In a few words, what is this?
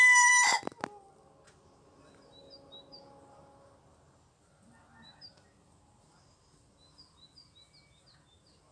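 rooster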